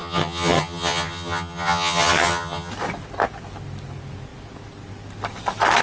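Paper instruction sheet of a plastic model kit being handled, crinkling and rustling in quick crackles for about four seconds, then going quiet, with one more rustle near the end.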